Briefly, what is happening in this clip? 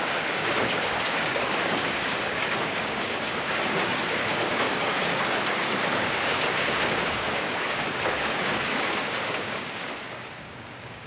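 Heavy hail mixed with rain pelting down on the yard, a dense and steady clatter.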